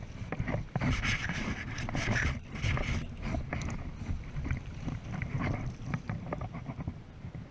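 Splashing of shallow river water as a landing net is swept and lifted through it, with scattered clicks and knocks. The splashing is heaviest between about one and three seconds in, loudest around two and a half seconds, then settles.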